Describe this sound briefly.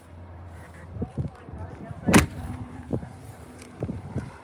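Exterior compartment doors on a fifth-wheel RV being handled.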